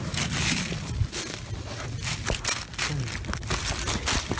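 Dry fallen oak leaves crunching and rustling underfoot as someone walks through leaf litter, in irregular crackles, the loudest one near the end.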